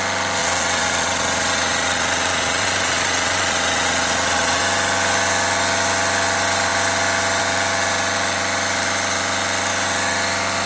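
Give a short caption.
Citroën/Peugeot 1.4 HDi (8HX) four-cylinder common-rail diesel with Siemens injection idling steadily in the engine bay, freshly rebuilt and reinstalled.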